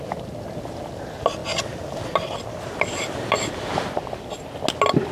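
Wooden board and wooden spatula knocking lightly against the rim of a cast-iron pot as parsley is scraped in and stirred into a stew: a few faint, irregular knocks, two in quick succession near the end.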